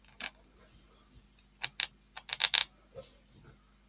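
Small handling clicks and taps as hands work a knitted tube and its yarn. A few come near the start, then a quick run of them from about two seconds in to nearly three seconds.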